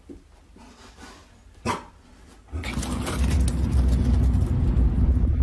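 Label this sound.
dog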